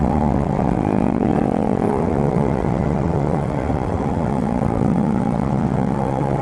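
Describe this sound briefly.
Motorcycle engine running at low speed in slow, congested traffic.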